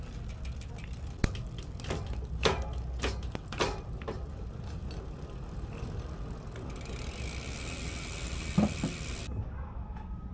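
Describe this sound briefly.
Trek 8500 mountain bike's drivetrain clicking and ticking as the chain and cranks are worked.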